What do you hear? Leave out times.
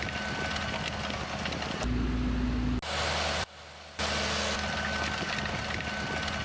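Fendt 724 Vario tractor's six-cylinder diesel engine running steadily under load.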